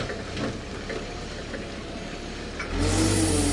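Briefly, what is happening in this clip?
Forklift engine running as the machine drives and manoeuvres, its pitch rising and falling with the throttle.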